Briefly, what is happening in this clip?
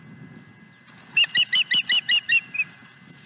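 Osprey calls: scattered short chirps.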